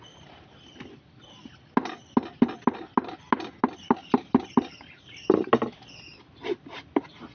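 Claw hammer driving a nail into a plywood box, a quick run of about a dozen blows starting about one and a half seconds in, then a few slower, spaced blows near the end.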